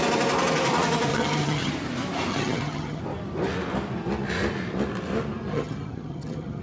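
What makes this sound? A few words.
motorcycles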